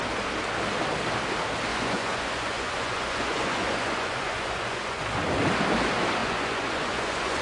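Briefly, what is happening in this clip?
Small, shallow waves of an incoming tide washing gently over flat wet sand.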